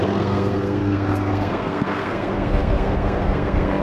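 Low-flying helicopter, its rotor and engine running steadily and loudly.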